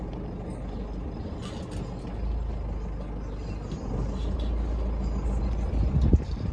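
Low, steady rumble of an idling vehicle engine, with a few short knocks and rattles about one and a half seconds in and again near the end.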